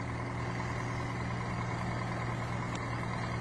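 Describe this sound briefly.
Heavy diesel engine of a mobile crane running steadily.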